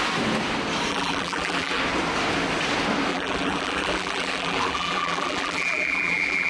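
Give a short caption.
Indoor ice hockey practice: skate blades scraping and carving the ice, with sticks and pucks knocking, in a steady echoing rink noise.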